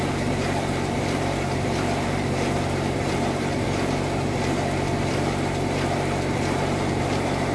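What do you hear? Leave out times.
Chassis of a 7¼-inch gauge model of the DR class 41 steam locomotive driven by compressed air on a roller stand, its cylinders, coupling rods and driving wheels running at a steady speed. The sound holds level throughout, without any change in speed.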